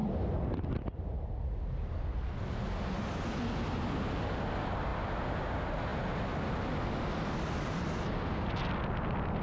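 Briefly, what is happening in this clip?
Airflow rushing over the microphone of a speed-flying pilot's camera in flight: loud, steady wind noise, heaviest in the low end.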